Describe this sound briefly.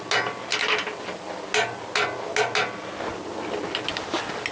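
A torque wrench and socket being worked on a motorcycle engine mounting bolt.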